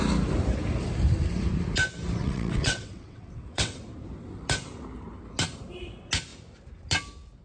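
Hammer blows on steel while a tractor-trolley tyre is being worked off its steel wheel rim: eight sharp strikes with a short metallic ring, a little under one a second, starting about two seconds in after a rough handling noise.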